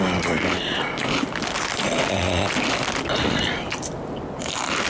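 Sleeping bear crunching and chewing pretzels, with a couple of low snores between the mouthfuls.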